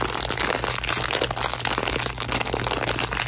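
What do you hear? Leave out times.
Plastic blind-box bag crinkling steadily as fingers pinch and work at its corner to tear it open.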